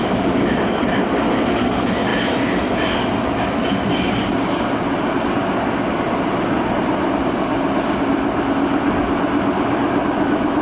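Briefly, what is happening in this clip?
Bybanen Stadler Variobahn light-rail tram heard from inside the passenger car.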